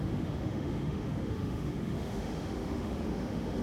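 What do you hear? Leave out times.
Steady cabin noise of an airliner in cruise, heard from a window seat: an even, deep rush of engines and airflow that holds level throughout.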